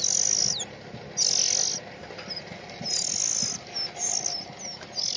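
Young oriental magpie-robins begging to be fed: five harsh, hissy calls about half a second long, roughly one a second, with short falling chirps between them.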